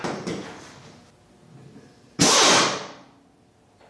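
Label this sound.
air wrench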